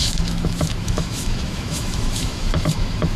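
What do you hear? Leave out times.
Hands patting and pressing a raw meatloaf mixture into shape on a foil tray: irregular soft wet pats and squishes, over a low steady hum.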